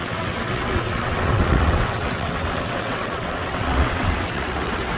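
Heavy rain falling steadily, with low rumbling swells about one and a half seconds in and again around four seconds.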